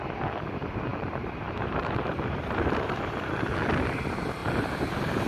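Wind buffeting the microphone over a low rumble of vehicle noise, getting a little louder in the second half.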